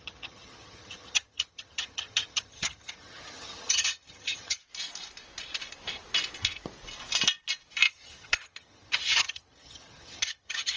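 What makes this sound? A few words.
kayak frame parts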